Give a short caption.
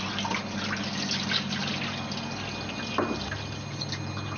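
Water dripping and trickling, with scattered crackling clicks over a steady low hum.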